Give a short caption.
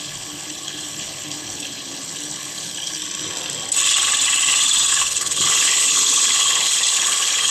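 Homemade rotary sander, a 24 V DC reverse-osmosis pump motor spinning a sanding disc, running steadily.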